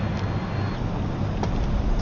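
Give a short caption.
Harley-Davidson Sportster Forty-Eight's 1200cc V-twin engine running at low speed.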